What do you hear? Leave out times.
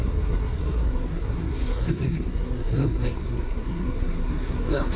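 Steady low rumble of a 4x4's engine and tyres, heard from inside the cab while it drives slowly up a dirt track.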